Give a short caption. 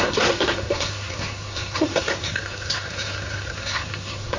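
Light, irregular metallic clicks and ticks from the small tinplate Märklin toy steam engine being handled.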